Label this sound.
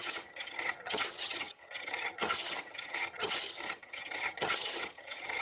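slot machine payout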